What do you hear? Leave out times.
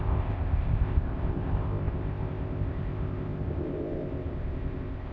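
Jet airliner engines, likely a Southwest Boeing 737, heard from a distance as a steady rumble with a faint high whine on top.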